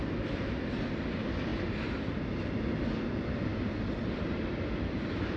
ratingen, zum blauen see, bahngleis, kalkbahn
durchfahrt der kalkbahn an einem geschlossenen bahndurchgang, nachmittags
- soundmap nrw
project: social ambiences/ listen to the people - in & outdoor nearfield recordings